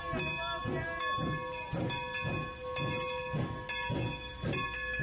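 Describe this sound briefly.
2-8-0 steam locomotive working.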